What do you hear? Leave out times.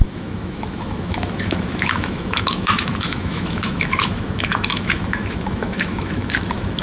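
A dog smacking and chewing with its lips pulled back: irregular wet mouth clicks and smacks.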